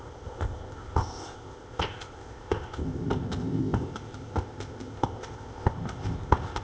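Dull thuds of a football being juggled with bare feet and knees, the touches coming unevenly at about two a second.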